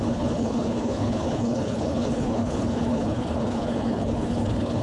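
Steady outdoor background noise with a constant low hum underneath; nothing stands out.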